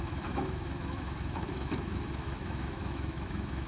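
An engine runs steadily at a constant speed with an even low pulsing, without revving.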